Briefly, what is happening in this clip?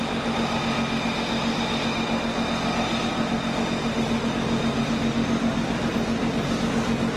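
F-35B jet engine running at takeoff power.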